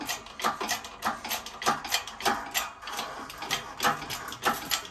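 Harbor Freight hydraulic shop press worked by hand while pressing a control arm bushing into its arm: a run of short mechanical clicks and creaks, about three or four a second.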